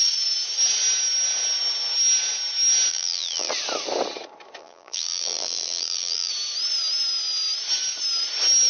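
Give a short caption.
Right-angle grinder running with a high whine whose pitch dips and recovers as it bears on an aluminum casting.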